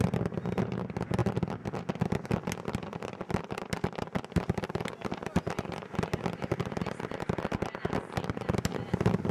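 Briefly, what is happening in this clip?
Large fireworks display: a dense, continuous barrage of shell bursts and crackling, with no let-up.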